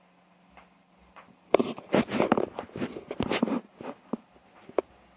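Handling noise from the phone as it is moved: rustling and clicking against the microphone, dense for about two seconds starting one and a half seconds in, then a few scattered clicks.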